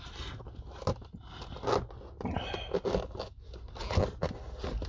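Plastic takeout containers being handled: a clear plastic lid crinkling and clicking as it is pressed shut onto its tray, with a plastic fork scraping in a styrofoam box. Sharp clicks and crackles come roughly once a second.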